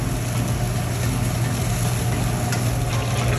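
Steady roar of a high-flame gas wok burner with a constant low hum, as chilli paneer gravy sizzles in the wok.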